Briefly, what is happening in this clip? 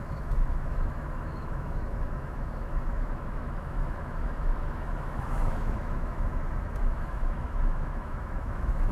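Steady road and engine noise of a moving car, deepest at the low end, with a faint steady hum running through it.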